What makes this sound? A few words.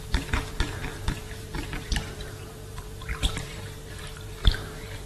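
spoon stirring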